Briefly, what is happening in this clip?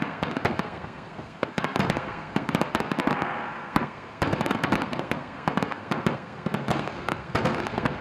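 Professional fireworks display.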